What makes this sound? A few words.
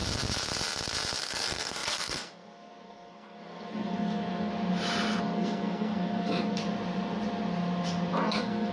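MIG welder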